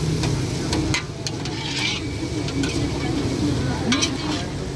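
Chow mein noodles sizzling in a large steel wok while a metal spatula stirs and tosses them, clanking and scraping against the wok several times, most sharply about four seconds in.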